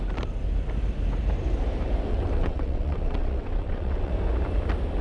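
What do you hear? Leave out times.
Loud, steady rush of wind and aircraft engine noise in a jump plane's cabin with the door open, the wind buffeting the microphone.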